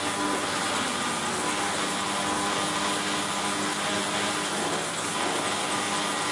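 Automatic milking machine running, with a steady mechanical whir and hum, as its striped roller brush works against a cow's teats.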